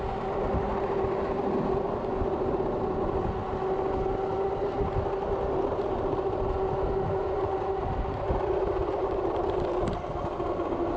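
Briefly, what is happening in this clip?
Electric drive motor of a converted Kawasaki KLX motorcycle whining steadily under way, its pitch sinking slowly as the bike slows, over constant wind and road noise.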